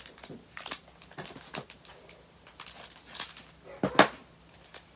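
Foil wrapper of a trading-card pack crinkling faintly in the hands as it is handled and opened, in scattered soft crackles, with one short, louder sound about three and a half seconds in.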